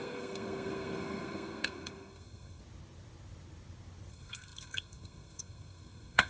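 Soft brushing of syrup onto a baked tart shell over a faint steady hum, stopping about two seconds in. Then a brief trickle of water poured into a glass bowl of sugar, and a single sharp click near the end, the loudest sound.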